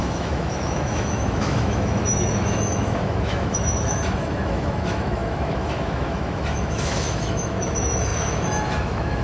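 Rail yard noise: a steady low rumble with several high-pitched squeals that come and go, typical of freight car wheels on the steel rails of a hump classification yard, and a few faint clanks.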